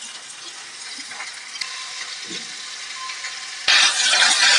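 Konda pindi (Aerva lanata) leaves frying in a little oil in a steel kadai: a faint sizzle, then about four seconds in, a sudden loud sizzle as the leaves are tossed with two spoons.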